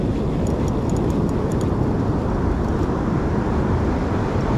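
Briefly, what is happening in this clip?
Wind buffeting the microphone over breaking surf, a steady dense rush.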